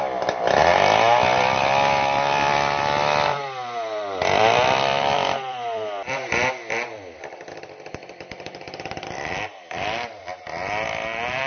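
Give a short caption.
New West 070 two-stroke chainsaw with a 36-inch bar cutting through coconut palm wood lengthwise, the engine's pitch climbing and sagging again and again as the chain loads into the cut and eases off.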